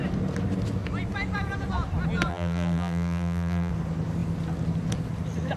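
Football players shouting and calling to each other during play, with a few sharp knocks of the ball being kicked, over a steady low drone that starts about halfway through.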